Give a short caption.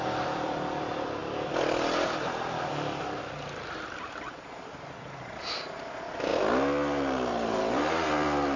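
Motorcycle engine under way, the Bajaj Pulsar RS200's single-cylinder, with a steady rush of wind and road.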